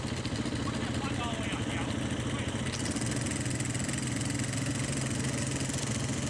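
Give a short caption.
Off-road vehicle engines (a quad ATV and a side-by-side UTV) running steadily at low trail speed, with a deep, even hum.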